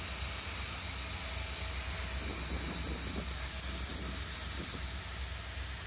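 A loaded goods train's wagons rolling past with a steady rumble of wheels on rails, over the continuous low drone of the twin WDG4 diesel locomotives' two-stroke EMD engines hauling it.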